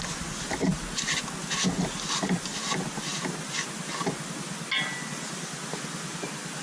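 A few faint clicks and knocks from hands on the stopped engine of a Kubota BX tractor as the oil filler cap is taken off, with a sharper click about four and a half seconds in.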